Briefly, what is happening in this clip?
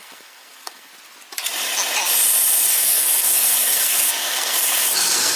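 100-grit sandpaper rubbing against a small wooden knob turning on a wood lathe: a steady rasping hiss over the running lathe.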